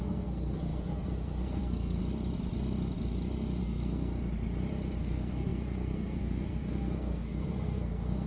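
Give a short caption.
Yamaha MT-09 three-cylinder motorcycle engine running at a steady, unchanging pitch.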